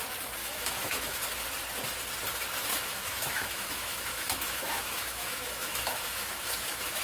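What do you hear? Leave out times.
Pancit odong noodles and vegetables stir-frying in a pan: a steady sizzle, with a utensil clicking and scraping against the pan now and then as the food is tossed.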